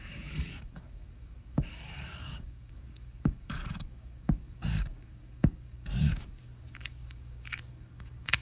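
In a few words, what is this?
highlighter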